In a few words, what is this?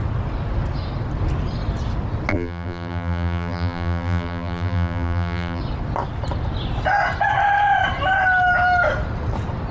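rooster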